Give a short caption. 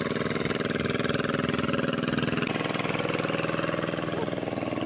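Two-wheel hand tractor engine running steadily with a fast, even chug, as it tills a flooded rice paddy.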